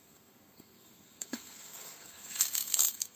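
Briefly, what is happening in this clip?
Groundbait being thrown into the river near the bank: short plops and small splashes in the water, repeated at irregular intervals, about fifteen in all.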